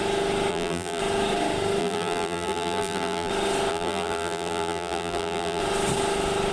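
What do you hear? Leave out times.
Hydraulic waste-paper baling press's power pack, its electric motor and hydraulic pump running with a steady hum, while waste paper and cardboard are loaded into the chamber. A few short knocks come through.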